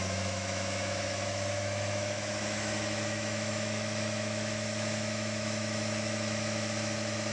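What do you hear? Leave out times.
Pickup truck engine running at a steady raised speed.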